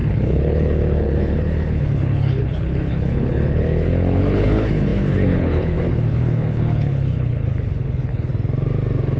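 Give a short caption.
Motor scooter engine running steadily at low speed with road and wind noise, heard from the rider's position as it moves through slow town traffic, other motorcycles running nearby.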